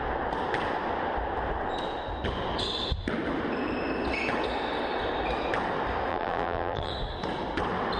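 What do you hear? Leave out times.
Squash rally.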